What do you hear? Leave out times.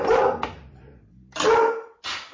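A dog barking.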